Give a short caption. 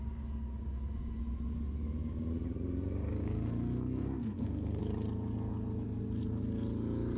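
A racing engine revving hard at the drag strip.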